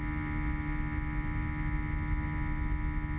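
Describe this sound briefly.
A model airplane's motor and propeller running steadily in flight, heard from on board as a loud, even whine with rumbling wind buffeting underneath.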